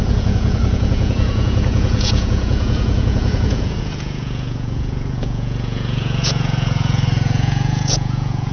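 Motorcycle engine idling. About four seconds in, its sound drops to a lower, steadier note, and three sharp clicks sound over it.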